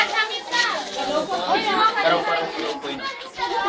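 A group of people chattering over one another, with a laugh right at the start and several voices, some high-pitched, overlapping.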